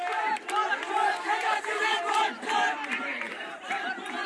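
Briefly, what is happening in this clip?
A crowd of protesters shouting slogans together, many voices overlapping.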